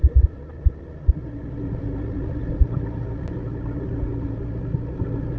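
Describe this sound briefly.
Boat engine running at slow harbour speed, a steady hum.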